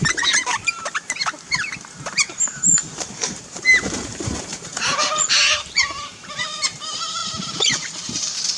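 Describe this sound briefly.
Mixed flock of Australian backyard birds at a feeder — galahs, crimson rosellas and magpies — calling.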